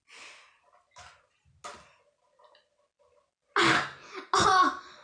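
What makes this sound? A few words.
child vocalization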